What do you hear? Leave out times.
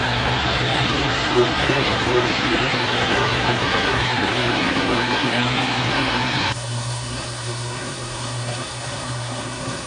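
Electric rotary floor machines, one of them an HG Grinder, running steadily as their pads scrub stripper solution across vinyl composition tile to take off the old wax. The sound is a steady motor hum with a wet scrubbing hiss.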